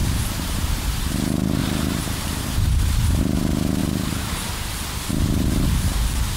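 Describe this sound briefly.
Orange tabby cat purring softly while its head is stroked.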